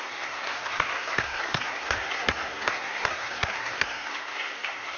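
Audience applauding: a steady patter of many hands, with a few louder individual claps standing out at about three a second, easing off near the end.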